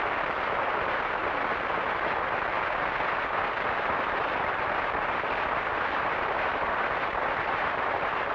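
Studio audience applauding, a steady, dense clapping that fades away near the end.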